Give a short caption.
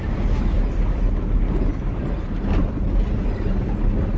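Engine and road noise inside a moving vehicle's cab.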